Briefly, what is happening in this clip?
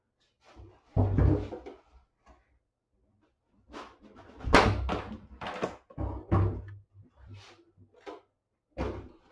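Knocks and thuds of a flat-screen TV's sheet-metal backlight chassis being handled and shifted on a wooden workbench.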